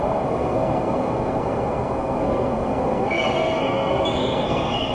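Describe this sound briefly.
Steady rumbling room noise of an indoor badminton hall during play.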